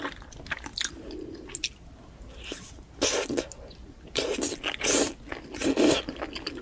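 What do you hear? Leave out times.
Close-miked chewing of enoki mushrooms in spicy sauce: a dense run of wet, crunchy mouth clicks.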